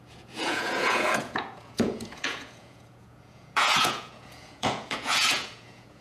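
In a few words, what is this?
hand plane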